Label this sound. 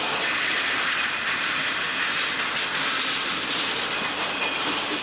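train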